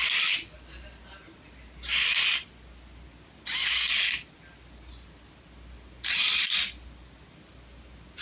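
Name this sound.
robot car motor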